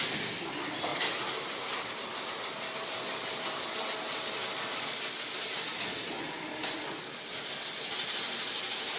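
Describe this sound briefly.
Single-wire chain link fence weaving machine running through its work cycle.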